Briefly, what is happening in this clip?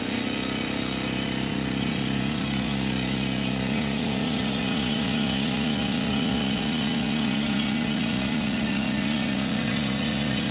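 Crawler-mounted pneumatic rock drill rig running steadily under load, its drill hammering down into rock over a constant engine hum.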